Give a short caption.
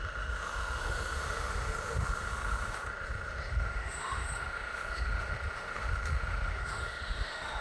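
Radio-controlled scale Kobelco excavator at work, its motor giving a steady whine as the boom and bucket move.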